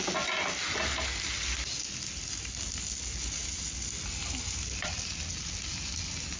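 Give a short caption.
Pork and chicken sizzling on the grate of a charcoal kettle grill. Metal tongs clink and scrape against the grate as the meat is turned.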